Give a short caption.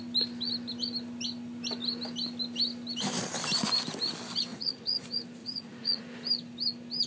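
Newly hatched Black Copper Marans chicks peeping.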